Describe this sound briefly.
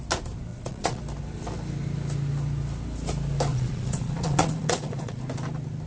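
Sharp, separate clicks and taps of plastic and metal, about half a dozen, as hands work the edges of an opened LED TV panel's diffuser and frame, over a low steady hum.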